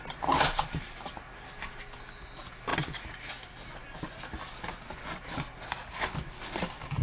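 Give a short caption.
A cardboard box of trading cards being unwrapped and opened by hand: cellophane crinkling, cardboard rubbing and scraping, and the foil card packs being handled and set down.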